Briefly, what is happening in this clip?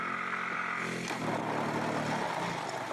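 Small motorcycle's engine running with a steady note.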